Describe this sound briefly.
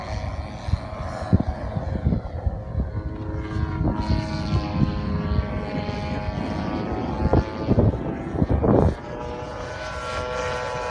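The Desert Aircraft DA-60 single-cylinder two-stroke petrol engine and propeller of a large radio-control Extra 300 aerobatic plane in flight, its buzzing note rising and falling in pitch as the plane manoeuvres.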